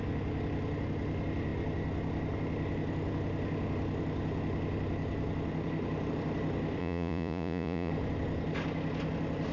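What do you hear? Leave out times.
Mack truck's diesel engine running while the rig manoeuvres.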